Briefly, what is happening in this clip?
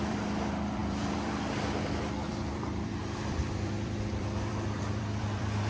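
Boat engine running steadily under way, a constant hum over wind and water rushing past.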